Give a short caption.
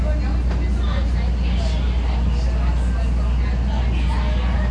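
CTA Red Line subway train running slowly into a station, a steady low hum and rumble from the car.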